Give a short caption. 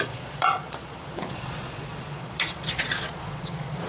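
Metal spoon scraping canned tuna out of tin cans and tapping against the cans and a glazed clay bowl, in irregular scrapes and clinks.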